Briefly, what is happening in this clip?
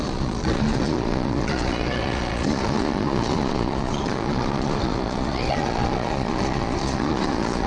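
Tennis balls struck by rackets in a doubles rally on an indoor court.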